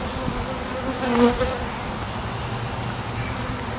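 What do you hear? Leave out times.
Honeybees buzzing in a steady hum around an opened hive, a colony upset by the hive being worked.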